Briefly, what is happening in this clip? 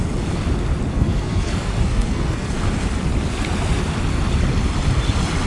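Wind buffeting the microphone in a steady, uneven low rumble, over the wash of open water.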